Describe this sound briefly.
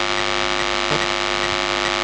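Steady electrical hum: a constant buzz with many evenly spaced overtones over a steady hiss.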